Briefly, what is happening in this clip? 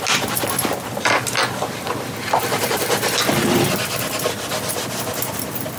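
Leather tote being rubbed with conditioner and handled.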